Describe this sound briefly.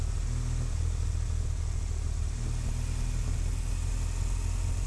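BMW motorcycle engine running at low road speed, heard from the rider's seat with wind on the microphone.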